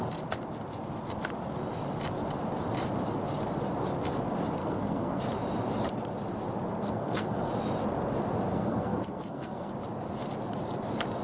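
A thin carbon-steel trade knife blade shaving curls down a split of wood to make a feather stick: repeated scraping strokes with many small sharp ticks, over a steady rushing background noise.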